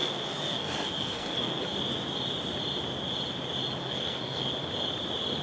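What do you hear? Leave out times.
Night insects chirring in a steady, unbroken high-pitched drone.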